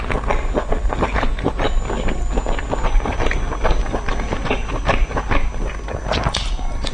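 Close-miked chewing of a mouthful of food, a rapid run of wet clicks and smacks, briefly quieter a little past the middle.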